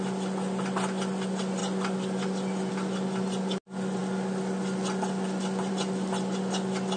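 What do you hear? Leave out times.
Wooden spatula stirring onions and spice powder in a nonstick pan, with faint scattered ticks and scrapes, over a steady low hum.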